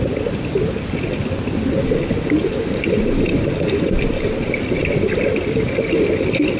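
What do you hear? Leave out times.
Muffled underwater ambience picked up by a camera submerged in its waterproof housing: a low, uneven rumble of moving water with a few faint clicks.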